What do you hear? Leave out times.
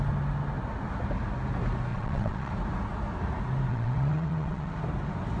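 Steady road and engine noise heard from inside a car cruising on a highway.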